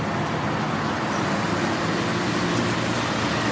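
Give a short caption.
Road traffic: motor vehicles running and passing in a steady wash of street noise, with a few brief high clicks or pings.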